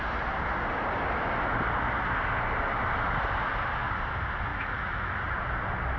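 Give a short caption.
Steady rain falling on a wide wet road and paving, with cars passing on the wet tarmac, their tyres hissing through the water.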